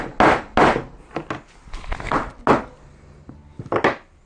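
A broom handle held against a ball bearing is struck to tap the bearing into the aluminium road-wheel hub of a 1/6 scale all-metal tank model: a quick run of sharp knocks in the first second, then lighter, sparser taps as the bearing seats.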